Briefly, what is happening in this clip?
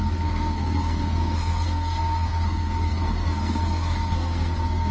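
Cessna 172P Skyhawk's four-cylinder Lycoming engine and propeller droning steadily inside the cabin on final approach.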